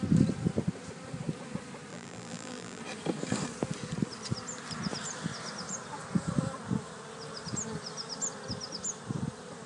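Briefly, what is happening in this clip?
Honeybees buzzing around a beehive, a steady wavering drone, with several short low thuds now and then and a few faint high chirps.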